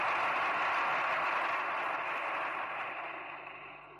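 Audience applause at a speech, loud at first and fading away steadily toward the end, heard through an old, muffled, narrow-band recording.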